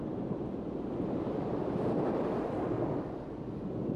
Località Baratti, Piombino LI, Italia - Waves of Tyrrhenian sea
Waves rolling onto beach. recorded during the night on the beach of Baratti, using a Tascam DR-70 with its internal microphones.
10 August, 02:50